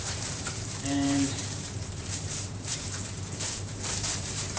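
Clear plastic bag crinkling and rustling in irregular crackles as it is handled around a power adapter.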